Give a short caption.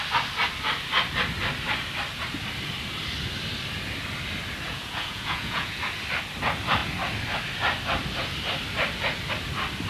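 J94 'Austerity' 0-6-0 saddle-tank steam locomotive working hard up a 1-in-50 gradient with a heavy train, its exhaust beating in a fast, even rhythm.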